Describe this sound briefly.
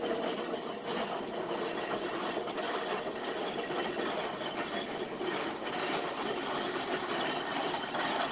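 Steam traction engine coming up the road and passing close, its rhythmic chuffing and mechanical clanking growing steadily louder as it nears.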